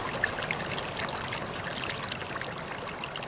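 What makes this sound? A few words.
noise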